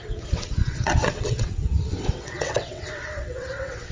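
Birds calling in the open air, with two sharp knocks, one about a second in and one about two and a half seconds in.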